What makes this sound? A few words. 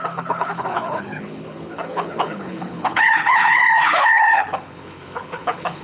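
rooster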